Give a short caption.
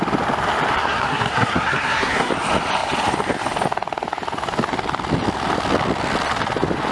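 Eurocopter AS350B3 helicopter taking off and flying low: the chop of its three-blade main rotor over its single turboshaft engine, steady throughout.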